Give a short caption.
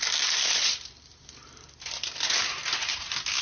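Clear plastic cover sheet on a diamond painting canvas crinkling as it is lifted and handled.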